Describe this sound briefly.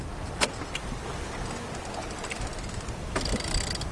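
Wind buffeting the microphone on a sailboat's deck under way.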